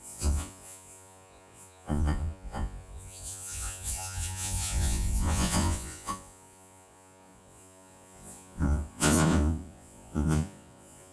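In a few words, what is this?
pouring soup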